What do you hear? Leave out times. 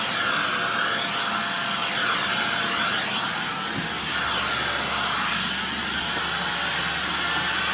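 Canister vacuum cleaner running steadily while its floor nozzle is pushed over a gritty mat, the motor's pitch wavering as the nozzle moves, with crackling and rattling of grit and debris being sucked up the hose.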